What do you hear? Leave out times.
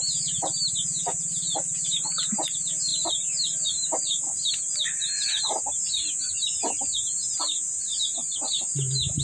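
Chickens clucking in a yard.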